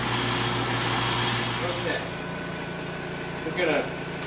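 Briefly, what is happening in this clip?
Steady roar of gas crossfire burners as neon glass tubing is heated and welded in the flames.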